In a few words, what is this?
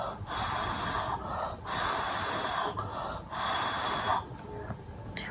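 breath blowing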